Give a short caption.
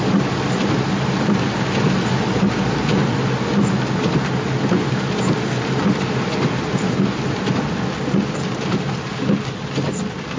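Heavy rain drumming on a Suzuki Jimny, heard from inside the cabin over the low hum of the engine.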